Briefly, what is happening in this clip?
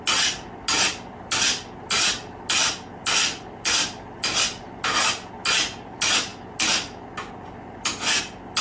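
Hand file sharpening the steel edge of a garden shovel.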